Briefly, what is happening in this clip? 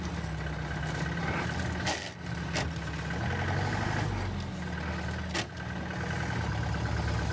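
1985 Mahindra jeep's engine running, its revs rising and falling several times as the gear and four-wheel-drive levers are worked, with a few short sharp knocks.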